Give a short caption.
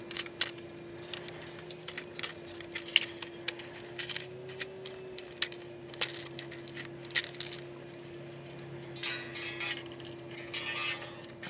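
Light metallic clicks, ticks and scrapes of fence wire being handled and fastened under the terminal nuts of an electric fence charger, coming in irregular flurries. A faint steady hum runs underneath.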